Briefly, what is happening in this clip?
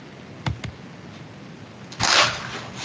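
Computer keyboard and mouse being operated.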